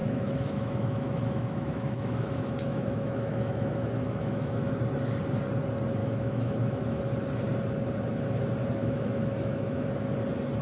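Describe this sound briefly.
Steady mechanical hum with a constant mid-pitched whine, like an electric motor running.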